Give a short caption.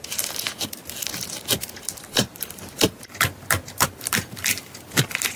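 Slime being squeezed and pressed by hand: dense runs of sticky crackling clicks and pops.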